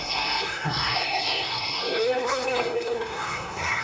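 A group of young children's voices at once, some held as long drawn-out notes.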